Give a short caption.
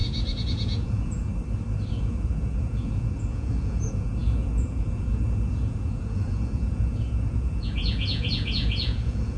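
Songbirds chirping in the background.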